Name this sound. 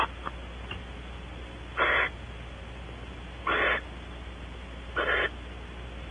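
barn owl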